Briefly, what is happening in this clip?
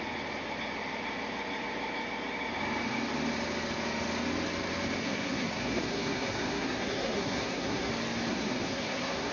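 2011 Cummins ISB 6.7-litre inline-six turbo diesel running steadily on a test stand, which the seller says runs excellent. It grows louder.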